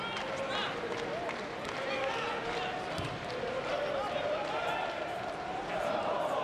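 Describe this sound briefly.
Football stadium crowd: a steady, unbroken noise of many spectators' voices talking and calling out, with some voices holding long notes.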